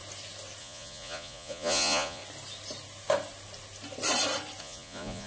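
Sliced onions, fried to light brown, sizzling steadily in hot oil in a metal pot, with a spatula stirring through them in two swishing strokes about two seconds in and again about four seconds in. A single sharp knock of the spatula against the pot comes a little after three seconds.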